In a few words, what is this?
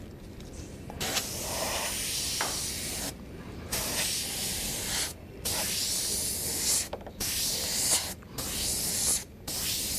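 airbrush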